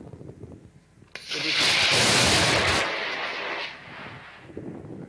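Arguna 1 amateur rocket's motor igniting and launching from its tower: a sudden loud rushing hiss starts about one and a half seconds in and dies away over the next two to three seconds as the rocket climbs out of earshot.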